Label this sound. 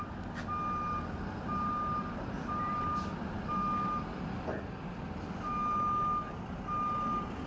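reversing alarm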